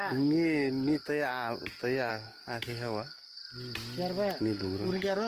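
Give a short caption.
Insects chirring steadily in a high, even drone throughout.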